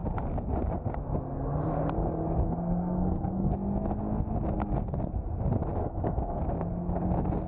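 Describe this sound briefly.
Open-top Honda sports car's engine driven hard through an autocross course from inside the cockpit. It revs up and falls back several times as the driver accelerates, shifts and brakes between cones, over a steady low rumble of wind and road noise with frequent sharp clicks and knocks.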